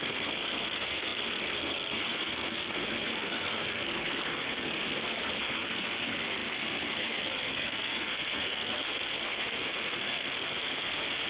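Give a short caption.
Small plane's engine and rushing air heard inside the cabin in flight: a loud, unchanging drone.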